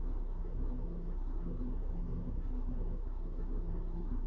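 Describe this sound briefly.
Steady drone of a motorhome's engine and road noise heard inside the cab while driving.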